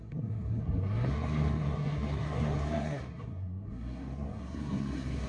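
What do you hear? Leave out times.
A mud-racing off-road vehicle's engine revs hard under load through a mud hole, its pitch swinging up and down over and over.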